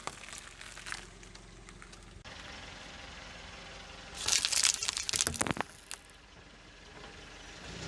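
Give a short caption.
A car tyre rolling over and crushing cucumbers.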